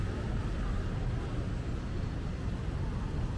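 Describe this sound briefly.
Steady city street ambience: traffic on a wet road, heard as an even low rumble with no distinct events.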